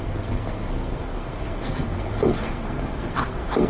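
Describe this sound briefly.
A kitchen knife slicing a green bell pepper on a wooden chopping board.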